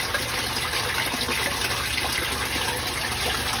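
Water running and splashing into a fish-tank sump from a float valve pushed down by hand, which opens the valve on a gravity-fed rainwater hose. A steady flow.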